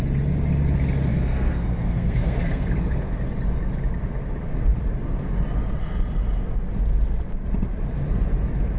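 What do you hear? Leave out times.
Car driving along a wet highway, heard from inside the cabin: a steady, loud low rumble of engine and tyres.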